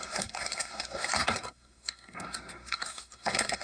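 Plastic lure packaging crinkling and rustling as it is handled, with a couple of sharp clicks about one and a half seconds in.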